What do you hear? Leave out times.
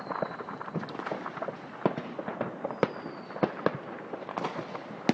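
Backyard consumer fireworks and firecrackers going off all over a wide area: a dense, irregular barrage of cracks and bangs, some loud and close, many faint and far off.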